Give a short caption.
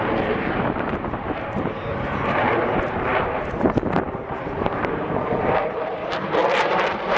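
Jet fighter flying overhead, its engine noise running continuously and sweeping in pitch as the aircraft passes and turns, with a crackling edge.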